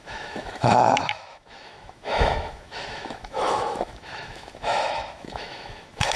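A mountain biker breathing hard after a crash, one heavy breath about every second and a bit. A few sharp clicks come near the end.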